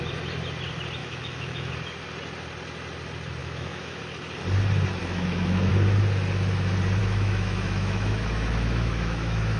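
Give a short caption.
Toyota LandCruiser 80 Series engine working under load as the truck crawls up a deeply rutted dirt track.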